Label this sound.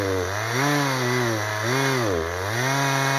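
chainsaw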